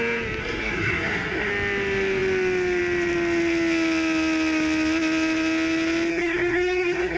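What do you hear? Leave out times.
Honda CBR600RR inline-four engine at a race start: revs held steady on the grid.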